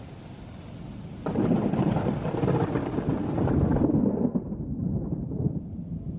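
Thunder: a sudden loud peak about a second in that rolls on as a long low rumble.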